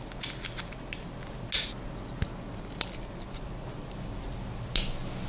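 Small plastic armadillo toy figure being handled as its ribbed shell is fitted onto the body: a scatter of light plastic clicks, with two sharper snaps, one a little under two seconds in and one near the end.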